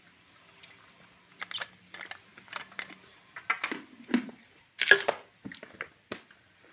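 Close-up chewing and crunching of crisp food, a string of short irregular crunches, the loudest a little past halfway.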